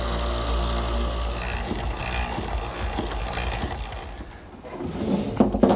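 Benchtop hollow-chisel mortiser running, its half-inch chisel and drill bit plunging into a pine table leg to cut a mortise. The machine sound stops about four and a half seconds in, followed by a few wooden knocks.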